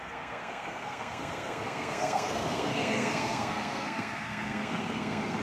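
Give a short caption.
Traffic noise heard from a moving vehicle: a steady rush of tyre and wind noise.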